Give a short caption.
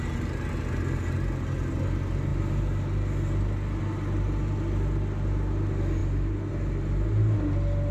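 Diesel engine of a JCB backhoe loader running under load, swelling in level a few times as it works.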